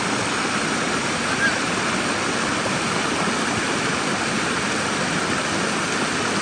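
Creek water rushing steadily over low sandstone ledges in small cascades. The rush starts abruptly just after the beginning.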